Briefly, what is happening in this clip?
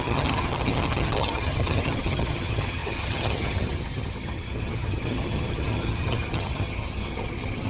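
Wind buffeting the microphone on a fast mountain-bike descent, over a steady rumble of tyres rolling across the trail surface.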